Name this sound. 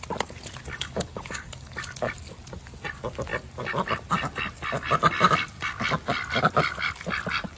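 duck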